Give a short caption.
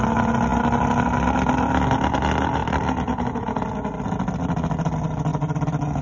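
Outboard motor with its cowling off, running on a flushing hose.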